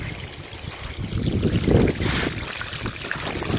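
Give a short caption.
Thin jets of water spraying from small holes in a PVC drip-irrigation pipe, hissing and trickling steadily onto the soil.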